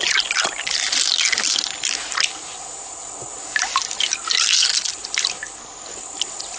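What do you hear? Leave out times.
Pearls clicking against one another and against the mussel shell as hands handle them, mixed with water splashing and dripping as they are rinsed.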